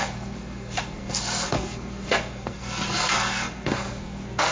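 A spoon stirring and scraping flour through melted ghee in a non-stick pot, with swishing scrapes broken by a few light knocks of the spoon against the pot.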